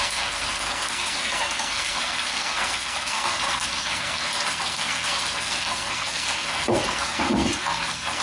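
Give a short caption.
A steady hiss.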